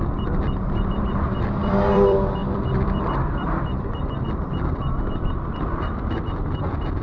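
Car driving noise picked up by a dashcam: steady engine and road rumble, a faint high beep repeating a few times a second, and a short pitched tone about one and a half seconds in.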